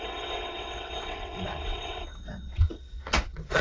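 Telephone ringing: one steady ring lasting about two seconds, then it stops. A few short clicks come near the end.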